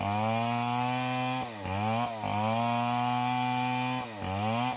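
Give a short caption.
Stihl MS 070 two-stroke chainsaw running at full throttle while ripping lengthwise through a squared log.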